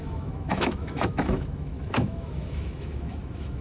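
The driver's door of a 2017 Porsche Panamera being opened by its handle: a series of sharp clicks and knocks from the handle and latch, loudest about one and a half and two seconds in.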